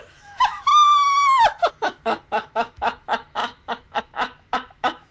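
A woman bursting out laughing: a short falling squeal, then a high squeal held for nearly a second, then a steady run of laughs at about four a second.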